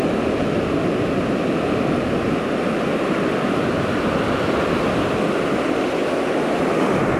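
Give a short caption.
Ocean surf breaking and washing up the beach in a steady rush, with wind on the microphone.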